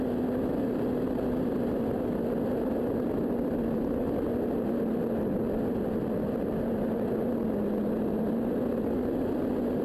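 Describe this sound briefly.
Steady rush of airflow over a hang glider in flight, loud on the glider-mounted camera's microphone, with a low hum that wavers slowly in pitch.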